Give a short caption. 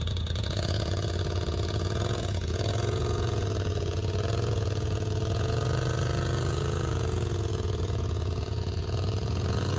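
Polaris RZR side-by-side engine idling steadily.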